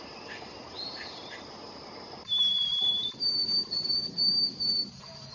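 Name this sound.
chipmunk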